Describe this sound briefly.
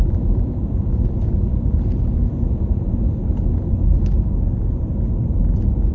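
Steady low road rumble of a car driving at speed, heard from inside the cabin: tyre and road noise with no change in pace.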